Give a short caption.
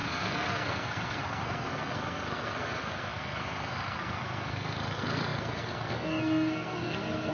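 Roadside traffic: truck and other vehicle engines running and passing.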